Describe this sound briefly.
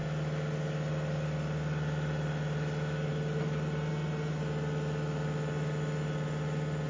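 2010 Bobcat S250 skid steer's turbo-diesel engine running steadily at working throttle while the machine drives and its loader arms are lowered, a constant low hum with steady higher tones over it.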